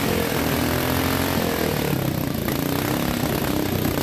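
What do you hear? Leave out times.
Small go-kart engine being pull-started: several short cranking pulls on the recoil starter.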